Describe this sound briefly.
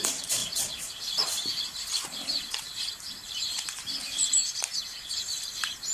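Sheet of paper being folded and creased by hand: faint rustles, scrapes and crackles as fingers press the folds. Faint chirps, like birds, sound now and then in the background.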